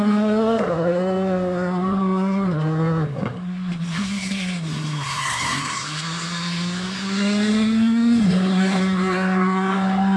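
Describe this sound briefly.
Rally car engines revving hard through corners, pitch climbing and dropping again and again with the gear changes, as one car after another passes: older BMW 3 Series saloons and a Skoda Fabia R5. A couple of hissing bursts of tyre noise break in.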